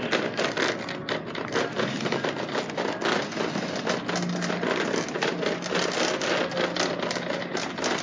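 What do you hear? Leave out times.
Indoor store background noise with rapid, irregular clicks and knocks from footsteps and a handheld phone while walking.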